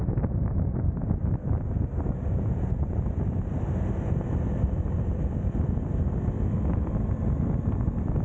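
Wind buffeting the microphone of a camera on a moving motorcycle, with the bike's engine running underneath, steady throughout.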